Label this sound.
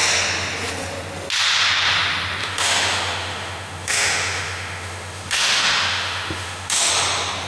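percussive hit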